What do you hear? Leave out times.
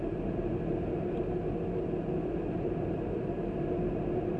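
Steady engine and road rumble of a vehicle on the move.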